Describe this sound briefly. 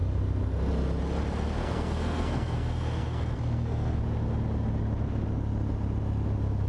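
2006 Ducati Monster's V-twin engine running at road speed, picked up by a chest-mounted GoPro. The engine note rises and falls repeatedly as the throttle is opened and closed through the curves.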